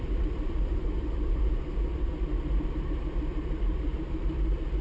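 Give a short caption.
Honda CR-Z hybrid driving at steady speed, heard from inside the cabin: a continuous low rumble of road and tyre noise with a steady engine hum underneath.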